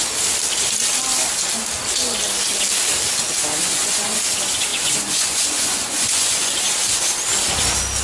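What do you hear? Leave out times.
Outdoor wildlife ambience.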